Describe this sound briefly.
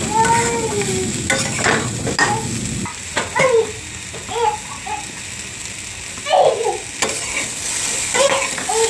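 Mixed vegetables sizzling in oil in a metal kadai, with a spatula scraping and clicking against the pan as they are stirred. A high voice-like sound glides up and down at times in the background.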